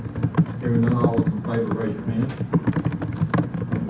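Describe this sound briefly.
Typing on a laptop keyboard: quick, irregular key clicks throughout.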